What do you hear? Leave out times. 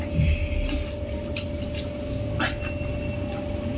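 Kittens playing on a woven rag rug: a few scattered taps and scuffles with faint, short high mews, over a steady hum.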